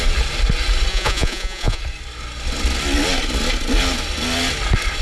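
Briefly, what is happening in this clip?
KTM dirt bike engine revving hard as it is ridden along a rough woods trail. The revs climb and drop again and again with the throttle and gear changes, and sharp knocks and clatter come from the bike crossing the rough ground.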